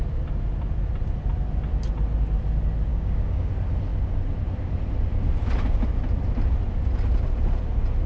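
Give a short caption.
In-cab sound of a Volvo FH truck on the move: a steady low diesel engine drone mixed with tyre and road rumble as the truck picks up speed.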